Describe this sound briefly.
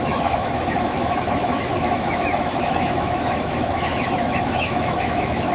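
A dense flock of thousands of broiler chickens in a broiler house: a steady, unbroken din of many birds with countless short cheeps over it.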